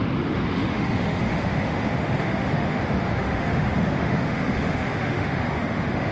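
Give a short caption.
Wind blowing across the microphone over the sea, a steady rushing noise, with a few faint clicks.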